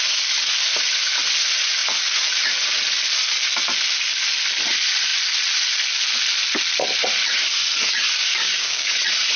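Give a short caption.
Stir-frying in a wok: a steady frying sizzle with frequent scrapes and clinks of a metal spatula on the pan as sliced banana stem is tossed with chillies, garlic and shallots in hot oil.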